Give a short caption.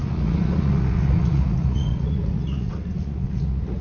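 Steady low rumble of an engine running, with faint light clicks over it.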